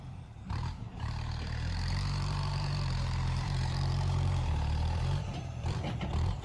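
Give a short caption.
Diesel engine of a small bulldozer working under load as it pushes dirt, its pitch rising and falling again and again as it revs up and eases off, with short clanks here and there.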